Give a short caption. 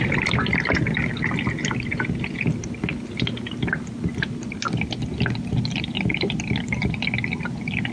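GE dishwasher running mid-cycle.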